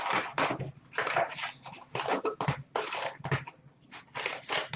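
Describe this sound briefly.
Cardboard hobby box of trading cards being opened and its foil-wrapped packs handled and torn: a steady run of short crinkling, rustling bursts.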